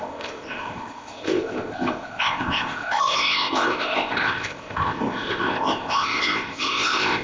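A large white pig, fed from a hand-held cup, calls loudly in two long bouts, about two and a half and five and a half seconds in.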